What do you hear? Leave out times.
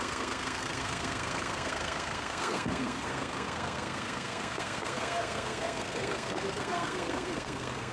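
Engines of off-road SUVs idling steadily.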